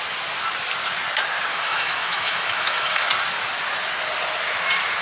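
A few sharp clicks and snaps, the loudest about one and a half seconds in, a pair a little past the middle and another near the end, over a steady faint hiss.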